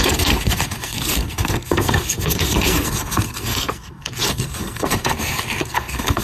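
Paper rustling and scraping with small irregular clicks as a folded paper coupon insert is handled and flipped open.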